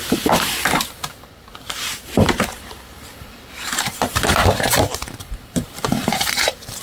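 Stiff cardstock photo cutouts being handled and laid down: rustling and light crinkling of paper in four short bursts, about two seconds apart.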